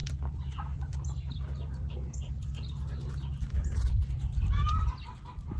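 Birds calling in short chirps over a steady low engine hum, with a few low thumps about four to five seconds in.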